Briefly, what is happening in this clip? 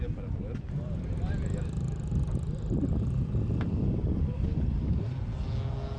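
Motorcycle engines running and being revved, with people talking over them.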